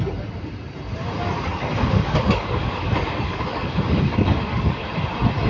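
Passenger train coach running at speed, heard from its open door: wheels clattering over the rail joints with a steady rushing noise, louder from about a second in.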